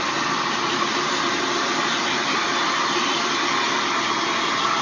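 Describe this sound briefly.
Yellow handheld hair dryer running steadily as it blows through hair, its whine shifting a little in pitch as it is moved about.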